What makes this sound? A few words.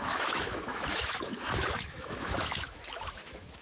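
footsteps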